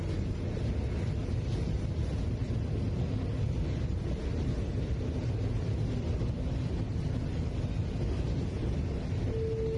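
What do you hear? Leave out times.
Passenger train coaches rolling along the track, a loud steady low rumble.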